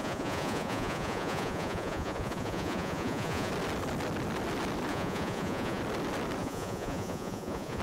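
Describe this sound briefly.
Strong wind buffeting the microphone in a loud, constant roar, with the turboprop engines of a de Havilland Canada DHC-6 Twin Otter running beneath it as the aircraft moves off.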